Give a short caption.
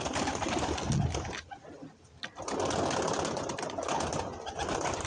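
A flock of domestic fancy pigeons cooing on and off, with several dull low thumps among them.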